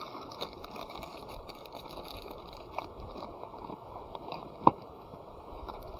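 Steady rush of a river, with scattered small clicks and knocks and one sharp click about four and a half seconds in.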